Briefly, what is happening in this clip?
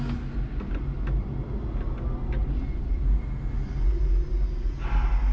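Cab of a 5-ton electric forklift on the move: a steady low rumble and hum from its motors.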